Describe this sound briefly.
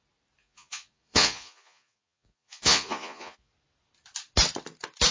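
A Glock 22 CO2 airgun pistol fires 4.5 mm steel BBs at a glass whisky bottle.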